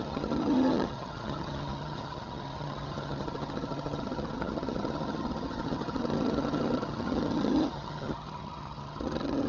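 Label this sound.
motorcycle engine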